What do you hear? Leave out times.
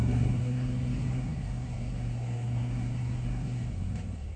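Touring motorcycle engine heard from the rider's seat, pulling along a climbing mountain road.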